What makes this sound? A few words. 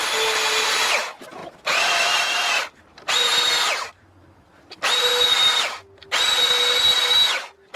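power drill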